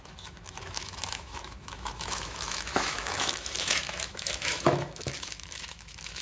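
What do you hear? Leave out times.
Clear plastic wrap crinkling and rustling as a stainless steel water bottle in its wrapper is handled and slid out of its cardboard box, with a few sharp knocks and clicks along the way.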